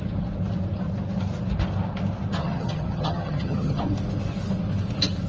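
A steady low mechanical hum, like an engine running, with scattered light crunches of snow over it. A sharper crunch comes near the end as a mouthful of fresh snow is bitten.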